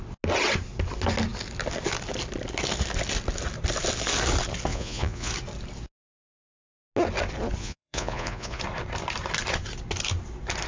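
Plastic shrink-wrap being torn off a sealed trading-card box and crumpled, a crackling, tearing rustle full of sharp clicks, with the cardboard box then handled and opened. The sound drops out completely for about a second just past halfway, and briefly twice more.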